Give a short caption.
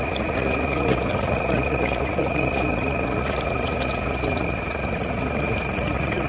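Indistinct voices of several people talking, under a steady high-pitched whine.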